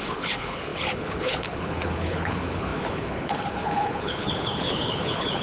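Hand hacksaw cutting through a wooden root in rasping back-and-forth strokes. In the second half a bird chirps repeatedly in quick short notes.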